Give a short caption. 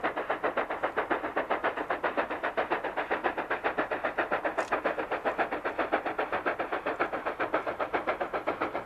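Steam locomotive working towards the listener, its exhaust beating in a rapid, steady rhythm.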